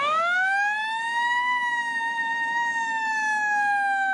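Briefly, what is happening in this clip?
A 2017 Pierce Velocity fire truck pulling out: its diesel engine running.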